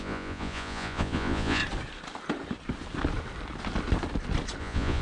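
Full-suspension mountain bike riding down a wet, muddy trail: irregular knocks and rattles as it rolls over rough ground, with a low wind rumble on the microphone.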